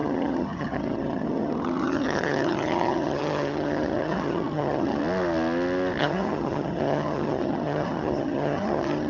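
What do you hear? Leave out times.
Dirt bike engine ridden hard on a motocross track, heard close up from the bike itself; its pitch climbs and drops again and again as the throttle is opened and closed.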